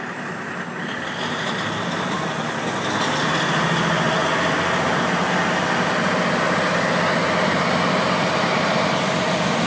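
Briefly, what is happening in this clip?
Diesel engine of a KiHa 48 railcar heard from inside the car.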